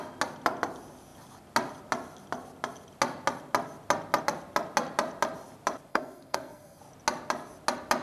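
Marker pen tapping and stroking on a whiteboard while handwriting: a quick run of sharp taps, about three to four a second, broken by two short pauses.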